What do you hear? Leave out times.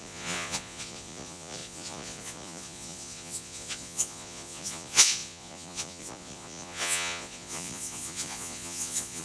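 Wood fire crackling in a mesh-sided fire grate, with sharp irregular pops throughout.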